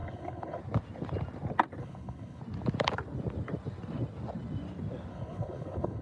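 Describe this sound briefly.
Skateboard wheels rolling on a concrete sidewalk: a steady low rumble with sharp clicks as the wheels cross the joints. Wind buffets the phone's microphone.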